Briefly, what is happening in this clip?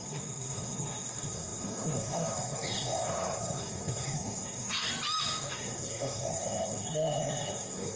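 Steady high-pitched insect drone.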